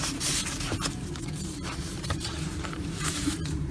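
Soft rustling and sliding of paper as journal pages and card inserts are handled, with a few faint ticks of paper edges, over a low steady room hum.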